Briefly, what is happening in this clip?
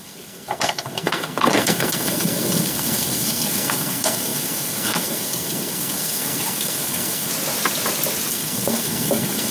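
Heavy rain pouring down steadily during a severe thunderstorm.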